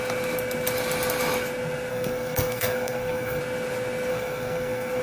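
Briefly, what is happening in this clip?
Light clicks and taps of a plastic RC-car chassis brace and wheelie bar being turned over in the hands.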